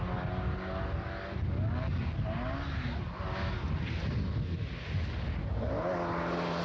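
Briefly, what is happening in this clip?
Rally car engines running hard past a gravel stage, first holding a steady high note.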